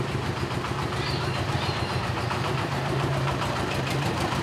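Motor vehicle engine idling steadily amid street traffic, a low even hum.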